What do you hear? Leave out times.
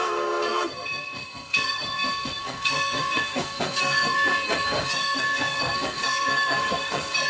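Everett Railroad No. 11, a 1920 Alco 2-6-0 Mogul steam locomotive, chuffing fast and evenly as it passes.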